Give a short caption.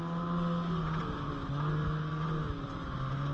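Ski-Doo snowmobile engine running at trail speed, its pitch dropping and climbing again many times as the throttle is eased off and reopened, with a steady higher whine alongside.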